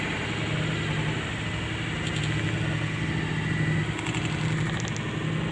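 A motor running steadily with a low, even hum, with a few faint ticks a couple of seconds in.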